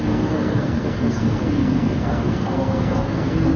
Castello, Venezia, Italy - Confusion at Biennale di Venezia. Creepy.
Binaural recordings. I suggest to listen with headphones and to turn up the volume.
Just shot a "sound-photograph" of this place, during one of the most important Festivals of Art and Architecture of the world. I find it a bit creepy.
Recordings made with a Tascam DR-05 / by Lorenzo Minneci
November 2016